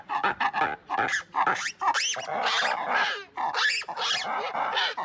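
Ruffed lemurs calling in a loud chorus of harsh, rapid barking calls.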